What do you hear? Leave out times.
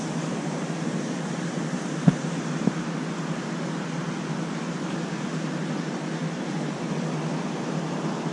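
Steady hiss of aquarium aeration and water circulation: air bubbling up from an airstone through a large tank.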